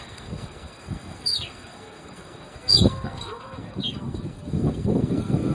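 Asian small-clawed otters giving short, high chirps that fall in pitch, five or so spaced through the clip, the loudest about halfway along with a knock under it. A rough rushing noise builds near the end.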